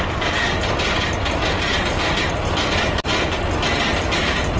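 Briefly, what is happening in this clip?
A semi truck's diesel engine idling steadily.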